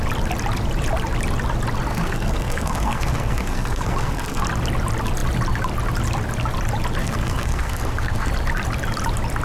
Pettys Spring, Valley Park, Missouri, USA - Pettys Spring
Ambient recording of Pettys Spring emerging from the rocky hillside into a small pool before descending to Fishpot Creek.
Saint Louis County, Missouri, United States, 7 November, ~15:00